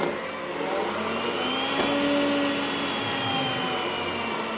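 Yeedi Vac 2 Pro robot vacuum running in vacuum mode with a steady motor whir. Its pitch climbs and the sound gets a little louder a second or two in as it raises suction power on the carpet, then eases slightly near the end.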